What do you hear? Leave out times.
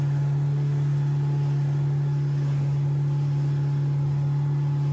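Outboard motor of a small fishing boat running hard under way, a loud steady drone.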